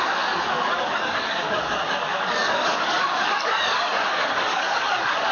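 Audience laughing hard and without a break, a dense wall of laughter from many people.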